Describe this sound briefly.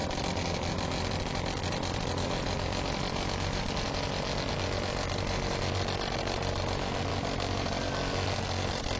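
Motorcycle engine held at high revs, steady and loud, as its rear wheel spins in loose dirt against a rope tug.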